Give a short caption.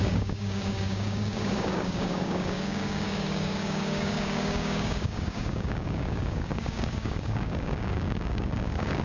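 Electric motors and propellers of a DJI Flame Wheel multirotor drone droning in flight, heard from its onboard camera, with wind rushing over the microphone.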